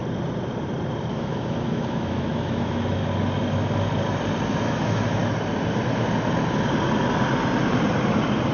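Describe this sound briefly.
Bus engines running on a snowy road, with tyre noise.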